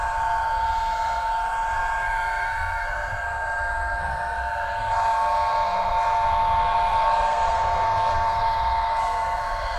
Kaliningrad, Russia, underwater pump
hydrophone in the water in hope to hear some living creatures. all what I heard was some pump working
Kaliningrad, Kaliningradskaya oblast, Russia, 8 June 2019